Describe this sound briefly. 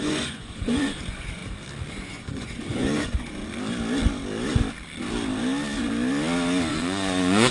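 KTM 300 EXC's single-cylinder two-stroke engine revving hard as the bike is ridden, its note rising and falling over and over as the rider opens and shuts the throttle, heard close up from the rider's chest.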